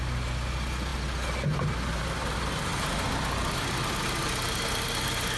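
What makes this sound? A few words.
car engine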